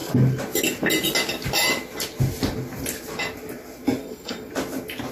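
Scattered light clinks and taps of dishes and utensils being handled on a table, with a few quick, sharper clatters about a second and a half to one and a half seconds in.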